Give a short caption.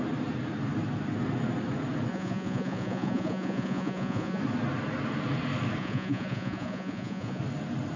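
Kawasaki C-2 military transport in flight overhead, its twin turbofan engines giving a steady jet rush.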